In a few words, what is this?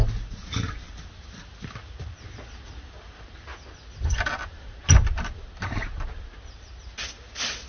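broom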